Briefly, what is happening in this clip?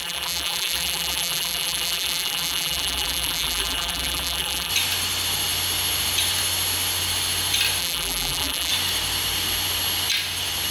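Opened computer hard drive spinning its aluminium platter: a steady high whine over a low hum.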